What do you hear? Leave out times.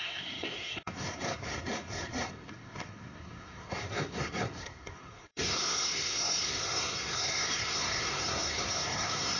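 Electric circular saw cutting thick solid wood.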